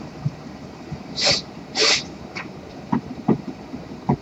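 A person's two short, breathy exhales close to the microphone, about a second and a half and two seconds in, followed by a few faint clicks.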